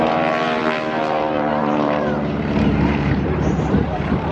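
Single-engine propeller aircraft flying past overhead in a display. Its engine drone falls slowly in pitch as it goes by, and the tone thins out after about three seconds.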